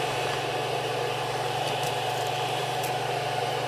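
Creality CR-10 3D printer's cooling fans running with a steady hum and a faint higher whine.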